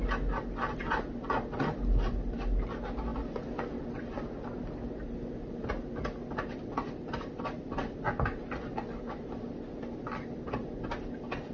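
A fork scraping and tapping in a takeout food container: irregular light clicks and scrapes that thin out near the end, over a faint steady room hum.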